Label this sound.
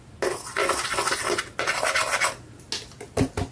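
slime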